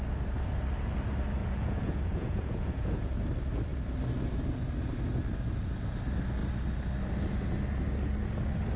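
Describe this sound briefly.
BMW R1250GS Adventure's boxer-twin engine running steadily under way, its note shifting a little with the throttle through the bends, mixed with wind rushing over the microphone.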